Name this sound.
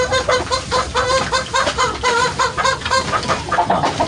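chicken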